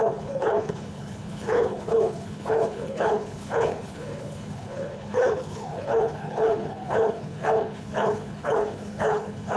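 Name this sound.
dog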